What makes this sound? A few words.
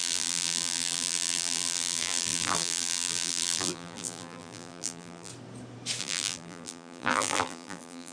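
garlic peeling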